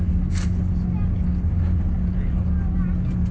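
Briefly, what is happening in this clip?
Airbus A340-300 cabin noise while taxiing: a steady low drone from the four CFM56 engines at idle.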